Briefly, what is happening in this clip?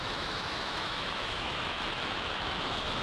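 Wind rushing over the microphone of a model airplane's onboard camera in flight: a steady, unpitched rush that grows gradually louder as the plane comes down.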